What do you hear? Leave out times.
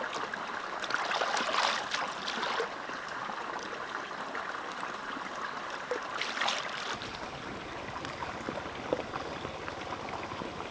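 Water splashing and trickling in a black wok set over a wood fire, with scattered sharp pops and crackles from the fire.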